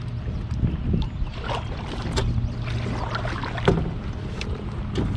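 Kayak paddle strokes splashing in the water, with scattered knocks and clicks against the kayak hull over a low steady rumble. The loudest knock comes about three and a half seconds in.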